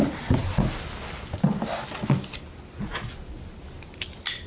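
Cardboard shipping box being handled and opened: a run of knocks and scrapes over the first couple of seconds, then quieter rustling and one sharp click near the end.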